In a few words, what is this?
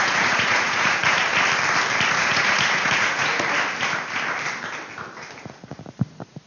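applause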